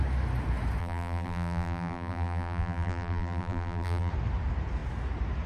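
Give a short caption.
Roadside traffic noise.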